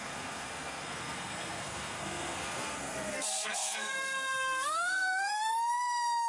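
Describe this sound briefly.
Fire apparatus diesel engines running as the rigs pull out, a steady rumble.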